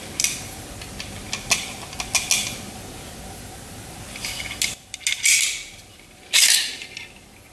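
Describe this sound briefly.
Handling sounds from a dagger and its metal scabbard.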